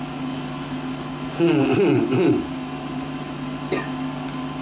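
Steady electrical hum on an old recording, with a brief murmured vocal sound from a voice about two seconds in.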